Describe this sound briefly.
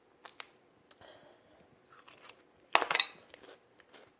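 Eating sounds: a fork tapping and scraping on a plastic divided food tray, mixed with short crunches of food. There are about four louder clicks spread through, with fainter ticks between them.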